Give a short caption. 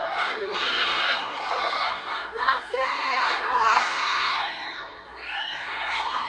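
A large audience cheering and screaming.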